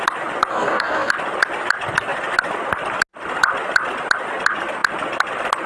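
A steady clip-clop of short clicks, about three a second, over a hiss, matching animals walking. It cuts out briefly about three seconds in, then goes on.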